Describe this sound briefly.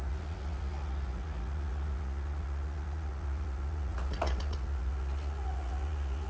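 Hankyu 9000 series electric train running, heard from inside the car: a steady low rumble of the running gear.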